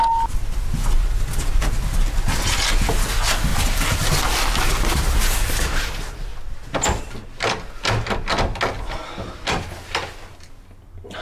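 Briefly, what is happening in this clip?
A low rumble under a dense run of footsteps and scuffles.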